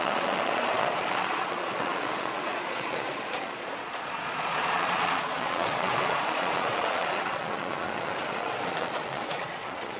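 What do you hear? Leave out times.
John Deere tractors and a self-propelled forage harvester at work chopping grass for silage, their diesel engines running steadily.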